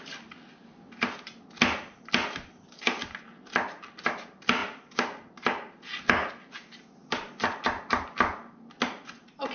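Chef's knife chopping green bell pepper on a plastic cutting board: steady, sharp knocks about three a second.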